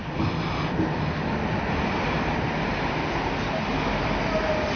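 Steady running noise of a Sydney Millennium (M-set) electric train at a station platform. A faint steady tone sounds briefly near the end.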